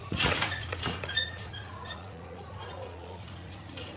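Trampoline mat and springs taking a landing: two thumps with a metallic spring rattle, about half a second and a second in, as a tumbler comes down from a back tuck and rebounds.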